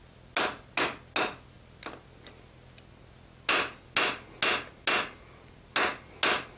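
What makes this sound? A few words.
hammer on anvil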